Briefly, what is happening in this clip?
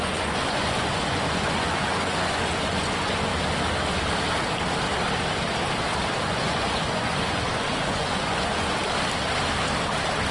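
Steady rushing noise of wind and the flooded Mississippi River's fast-flowing water, even throughout, with no distinct events.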